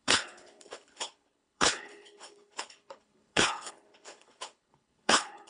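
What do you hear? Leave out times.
A Tokyo Marui M3 Shorty spring tri-shot airsoft shotgun firing repeatedly into a metal target plate.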